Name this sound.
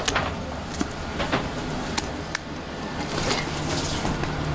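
stand mixer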